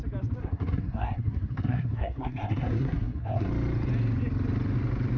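Kymco MXU 250 quad bike's engine running with a fast, even low pulsing under the rider. A rushing noise swells over it in the second half.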